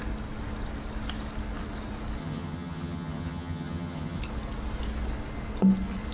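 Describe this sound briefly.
Cola pouring from a bottle in a thin steady stream onto a mound of slush ice held in a hand and trickling into a tray below.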